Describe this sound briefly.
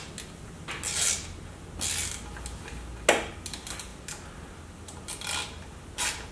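Allen key turning the button-head screws that hold an Arlen Ness Big Sucker air cleaner filter to its backing plate.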